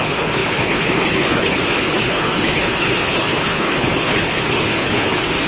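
Wire mesh welding machine running: a loud, steady, dense mechanical noise with no distinct beat.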